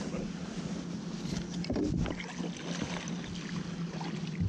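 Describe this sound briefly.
A boat motor running with a steady low hum, with a few sharp knocks and clatters on the boat.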